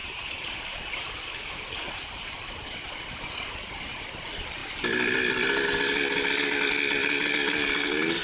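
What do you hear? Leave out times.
Rushing stream water.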